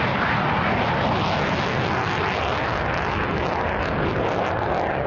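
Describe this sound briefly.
Boeing F/A-18F Super Hornet's twin General Electric F414 jet engines at high power during a low pass.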